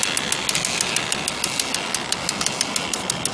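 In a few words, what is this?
model boat gears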